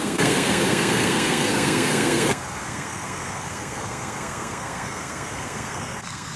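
Water rushing over a river weir, a steady rushing noise that cuts off suddenly about two and a half seconds in, leaving a quieter steady outdoor hiss.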